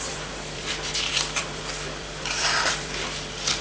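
Paper rustling as the pages of a CD booklet are turned and smoothed flat by hand: several soft swishes over a faint steady hum.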